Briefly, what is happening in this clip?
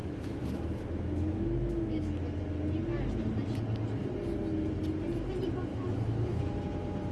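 Iveco Crossway LE Euro 6 city bus standing with its engine idling, a steady low rumble.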